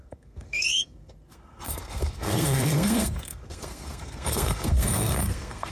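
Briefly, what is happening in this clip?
Rooftop tent's nylon fabric rustling and its zip being pulled open, in three noisy spells.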